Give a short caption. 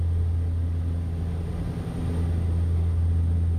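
Floatplane propeller engines heard from inside the cabin in flight.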